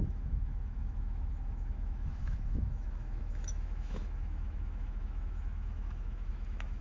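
Chevrolet pickup truck's engine idling, a steady low rumble, with a few light clicks and knocks over it.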